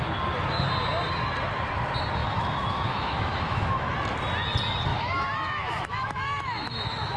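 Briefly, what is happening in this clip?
Busy indoor volleyball hall: many voices chattering and calling at once, with volleyballs being struck and bouncing on the courts.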